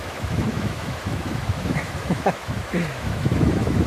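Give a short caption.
Shallow river running over stones, a steady rush of water.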